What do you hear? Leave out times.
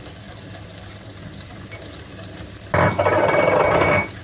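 Wooden spatula stirring chana dal and spinach in a stainless steel pan, with a faint sizzle from the simmering dal.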